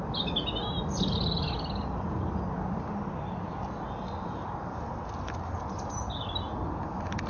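Small birds chirping in short high calls, a cluster about half a second in and another near the end, over a steady low background rumble with a few faint clicks.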